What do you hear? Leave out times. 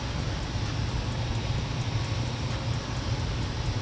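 Steady rushing noise over a low hum, with no distinct strokes.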